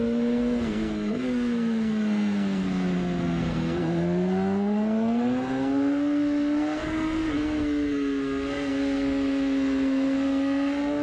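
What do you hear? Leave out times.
Sportbike engine running under way, its pitch climbing and falling smoothly as it speeds up and slows.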